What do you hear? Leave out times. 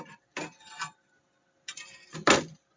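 A restored meat cleaver with a wooden handle being handled and laid down on a hard table.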